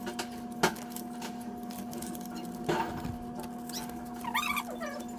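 Paper banknotes being handled and laid out, crinkling and crackling in short sharp clicks, the sharpest about a second in. A steady electrical hum runs beneath, with a dull knock at about three seconds and a brief wavering high whine near the end.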